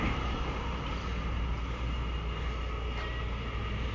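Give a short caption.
HTM GTL8 articulated tram pulling away from a stop and running off along the street track, a steady low rumble from its wheels and running gear.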